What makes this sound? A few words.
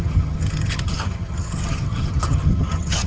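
scissors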